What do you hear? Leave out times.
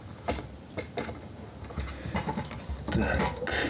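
Fuel pump module being lifted out of a car's fuel tank: quiet, scattered plastic clicks and knocks, with petrol dripping and trickling off the module back into the tank.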